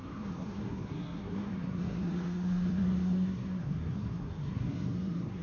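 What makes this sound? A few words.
vehicle engine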